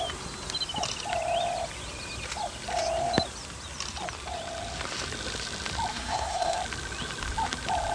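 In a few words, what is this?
lion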